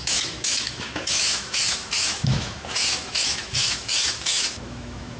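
Aerosol spray paint can, primer and then red paint, sprayed in about a dozen short hissing bursts that stop about four and a half seconds in.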